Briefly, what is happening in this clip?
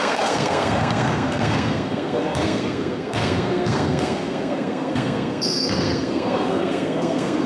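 A basketball bouncing on a hardwood gym floor again and again during play, mixed with players' shouts and calls, all echoing in a large indoor hall.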